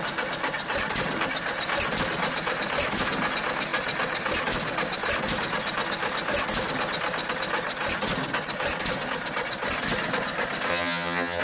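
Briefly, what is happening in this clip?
John Deere 1 1/2 hp Type E single-cylinder hit-and-miss engine running.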